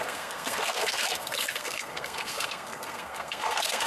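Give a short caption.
Rottweiler lapping water from a plastic bucket, with irregular splashing laps: messy drinking, like a pig.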